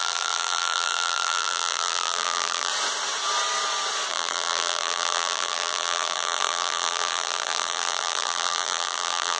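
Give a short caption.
Corded electric chainsaw cutting through a log.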